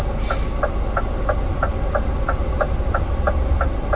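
Inside the cab of a Scania R450 truck: the six-cylinder diesel idles with a steady low hum while the turn-signal indicator ticks evenly, about three clicks a second.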